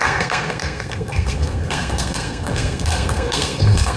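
Table tennis rally: the ball clicks sharply off the bats and the table in quick, irregular succession.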